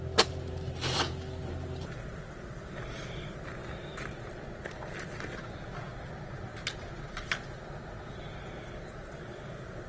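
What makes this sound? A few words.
shovel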